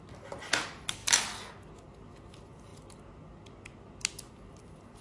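Hands handling a small clip-on body camera: a few short brushing scrapes about a second in, then scattered light clicks as fingers work at its side.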